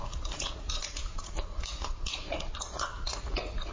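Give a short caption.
Close-miked eating of a chewy frozen coconut-milk treat: biting and chewing, heard as a dense run of short mouth clicks and smacks.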